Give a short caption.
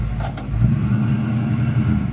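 1971 GMC pickup's engine and exhaust as the truck drives past and around, running steadily with several revs.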